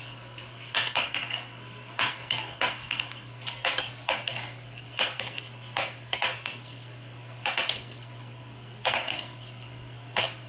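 Plastic dry-erase markers being flipped and clattering onto a hard tabletop: a string of short, sharp clicks and knocks at uneven intervals, often in quick pairs as a marker lands and tips or bounces.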